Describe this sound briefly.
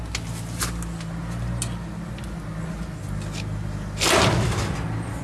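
Battery rabbit hutches clicking a few times.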